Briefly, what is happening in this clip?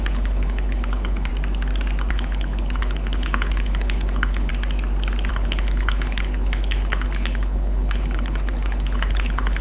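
Continuous fast typing on a Qwertykeys QK60 mechanical keyboard with an acrylic top, aluminium plate, lubed and filmed TTC Heart linear switches and AirC keycaps: a dense run of key clacks with a steady low hum underneath.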